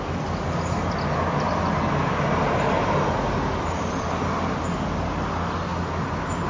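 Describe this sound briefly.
Outdoor background noise.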